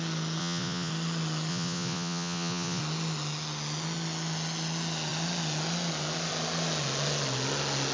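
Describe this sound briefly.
Hot farm pulling tractor's engine at full throttle, pulling the sled, its pitch sagging lower in steps as the load builds.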